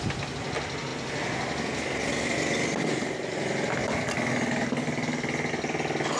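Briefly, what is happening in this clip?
A small engine running steadily with a low hum, with a few light knocks.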